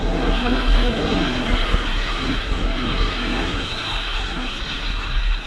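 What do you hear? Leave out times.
Motocross dirt bike engine, heard from the rider's helmet, revving up and dropping back again and again as the rider works the throttle, with a steady low rumble underneath.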